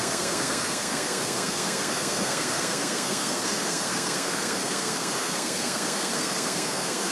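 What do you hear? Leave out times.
Steady rush of running water, unbroken throughout, with a few short bird chirps over it.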